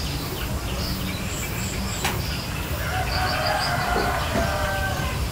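Birds chirping and calling, with short high chirps throughout and a run of lower calls a little past the middle, over a steady low rumble. A single sharp click comes about two seconds in.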